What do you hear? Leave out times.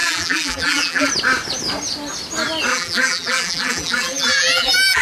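Domestic fowl calling.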